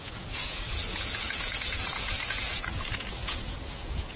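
Aerosol spray-paint can hissing in two bursts, the first about two seconds long, the second starting near the end, spraying through a bundle of dry grass held against the rifle as a camouflage stencil. Light ticks and crackles from the dry grass run alongside.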